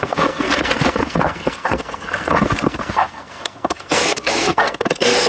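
A wooden target board knocking and scraping as it is handled and set against the backstop, then a cordless drill running in two short bursts against the board near the end.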